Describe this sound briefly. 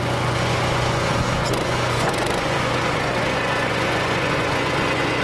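Gravely Pro-QXT walk-behind tractor's small gas engine running steadily while its front attachment works the turf.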